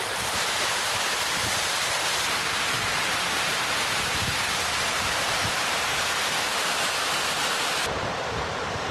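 Steady rushing white noise of river cascades on the Skógá above Skógafoss, with wind buffeting the microphone in a low, uneven rumble.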